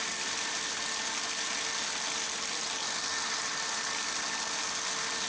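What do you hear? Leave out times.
Dazzini TCI260VH stone-cutting chain saw machine running steadily, its chain arm cutting into the rock.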